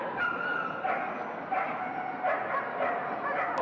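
Dogs barking and yipping in a series of short, high notes, several a second, over steady background noise.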